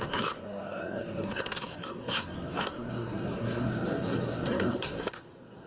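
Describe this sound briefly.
Loose pennies clinking and sliding against each other and on a wooden tabletop as a hand spreads and flips through them, with irregular clicks throughout.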